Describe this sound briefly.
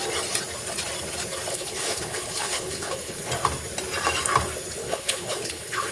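A spatula stirring thick creamy masala gravy in a nonstick kadhai, with short, irregular scraping strokes against the pan over a faint steady sizzle of the gravy cooking.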